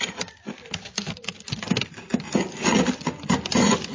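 Steel curry spoon scraping thick, crisp frost off the inside of a freezer: a run of irregular crackling crunches that grows busier and louder in the second half.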